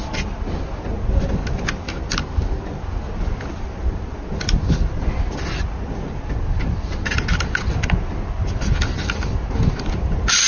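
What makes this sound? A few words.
toy motor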